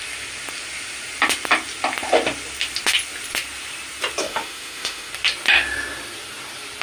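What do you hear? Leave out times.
Cumin seeds and a bay leaf sizzling in hot oil in a kadhai, the tempering step of an Indian curry.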